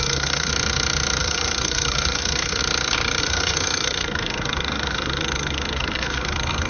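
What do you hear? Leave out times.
Printer running as a sheet of paper feeds out of its slot: a steady mechanical whir whose higher part cuts out and comes back several times.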